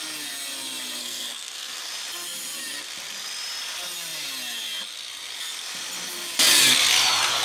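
Small electric angle grinder running and cutting into a plastic inner fender liner to clear a corner over a steering gear bolt. The motor's pitch wavers up and down under load, and the cutting gets much louder about six and a half seconds in.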